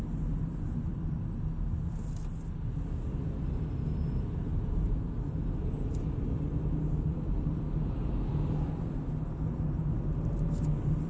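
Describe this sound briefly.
Steady low rumble of a car driving in city traffic, heard from inside the cabin: engine and tyre noise, with a few light clicks.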